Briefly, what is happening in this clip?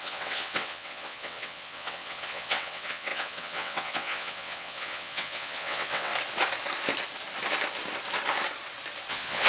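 Cardboard box of stroganoff mix being opened and handled, crackling and rustling with many small clicks.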